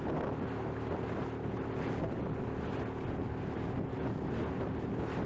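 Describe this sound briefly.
Inflatable motorboat running at speed under a Yamaha outboard.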